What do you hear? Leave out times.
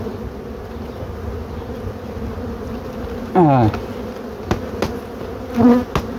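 Honeybees buzzing steadily over an open hive, with a few sharp wooden knocks and scrapes as frames are lifted and worked out of the box; the loudest is a pair of knocks late on.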